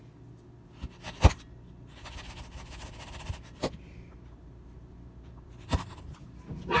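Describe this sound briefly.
Carving knife chopping and slicing into a wooden block: scraping cuts and sharp cracks as chips split away.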